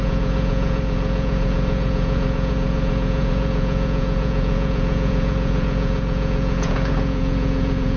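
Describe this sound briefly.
A vehicle engine running steadily with a constant low hum.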